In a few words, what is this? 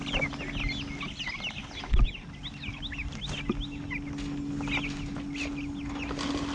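turkey poult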